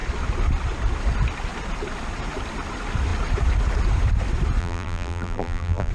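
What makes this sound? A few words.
stream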